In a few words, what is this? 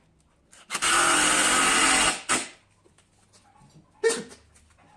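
drill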